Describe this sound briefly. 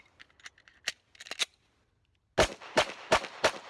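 Glock 19 9mm pistol firing three rapid strings of about five shots each.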